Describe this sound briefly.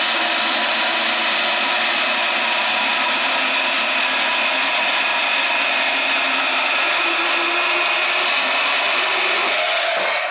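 Chicago Electric 10-amp variable-speed portable band saw running on speed 3, its 14 TPI wood blade cutting through a 2x4 with a steady whine.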